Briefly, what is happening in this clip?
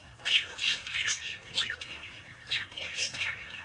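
Budgerigars chattering: short, high chirps and squawks in irregular runs.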